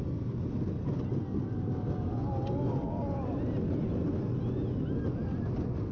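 Zamperla kiddie roller coaster train running on its track, heard from the back seat: a steady low rumble mixed with wind buffeting the action camera's microphone. Children's high voices call out a few times partway through.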